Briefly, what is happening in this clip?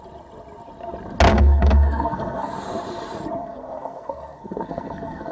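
Scuba diver breathing through a regulator underwater.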